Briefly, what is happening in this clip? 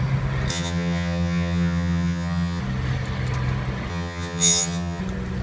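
A hand ratchet tightening the bolts that clamp a short-throw shifter handle to the shift stub.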